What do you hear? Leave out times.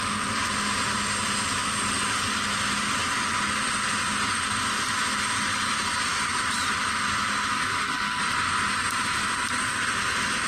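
Antonov An-124-100 on the ramp with its turbines running: a steady high whine over a broad hiss.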